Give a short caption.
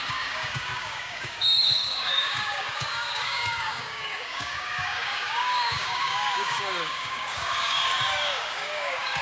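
Indoor volleyball play: the ball being struck and bouncing, short high sneaker squeaks on the court, and many overlapping voices of players and spectators talking and calling out.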